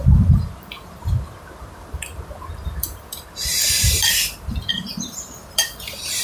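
Fork and chopsticks clinking against a ceramic bowl of noodle soup, with several noisy slurps of noodles, the longest about a second long midway through.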